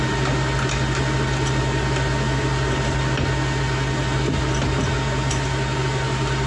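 A few scattered light clicks and taps of metal chair hardware being handled at the seat's tilt mechanism, over a steady low hum and hiss.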